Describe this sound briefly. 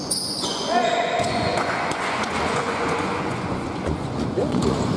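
Basketball game on a hardwood court in a reverberant gym: the ball bouncing, short high sneaker squeaks on the floor, and players' voices calling out.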